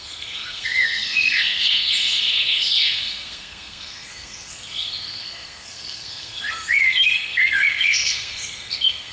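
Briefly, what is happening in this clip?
Songbirds singing.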